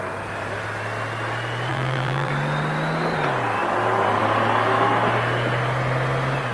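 Motorcycle engine pulling away and accelerating. Its pitch rises, then drops with a gear change about three and a half seconds in, holds steady, and drops again with another shift near the end.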